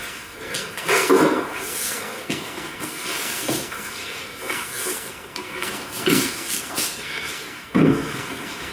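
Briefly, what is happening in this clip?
Wooden tabletop sections of an IKEA extendable kitchen table being handled: sliding scrapes and a string of irregular knocks and thuds of wood on wood as the extension leaf is unfolded and the table halves are pushed together.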